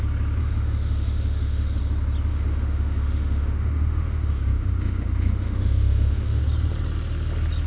On the main street of the small town on a warm summer and mellow windy evening.
The sound of a private garden fountain, swallows in the sky, some working noise from a nearby barn yard and a tractor passing by.
Unfortunately some wind disturbances
Merscheid, Rue de Wahlhausen
Auf der Hauptstraße des kleinen Ortes an einem warmen und milden windigen Sommerabend. Der Geräusch von einem privaten Gartenspringbrunnen, Schwalben in der Luft, etwas Arbeitslärm von einer nahen Scheune und ein Traktor, der vorbei fährt. Leider einige Windstörungen.
Merscheid, rue de Wahlhausen
Sur la route principale de la petite ville, le soir d’une chaude et douce journée d’été venteuse.
Le bruit d’une fontaine privée dans un jardin, des hirondelles dans le ciel, le bruit de travaux dans une basse-cour proche et un tracteur qui passe. Malheureusement avec les perturbations sonores du vent.
Project - Klangraum Our - topographic field recordings, sound objects and social ambiences
Putscheid, Luxembourg, August 2011